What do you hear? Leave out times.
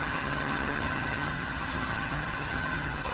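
Fire truck's engine running steadily.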